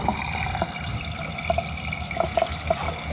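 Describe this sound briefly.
Gasoline flowing from a plastic jerry can through a hose into a pickup truck's fuel filler, bubbling and gurgling, over a steady low hum.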